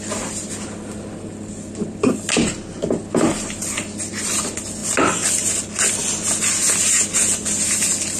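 A metal spoon scraping and knocking in a plastic mixing bowl of thick cookie dough, a few short, squeaky scrapes between about one and a half and four and a half seconds in, with gloved hands working the dough.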